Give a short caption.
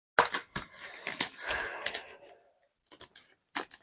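Dry sal leaves crackling and rustling as they are handled and folded into a leaf plate.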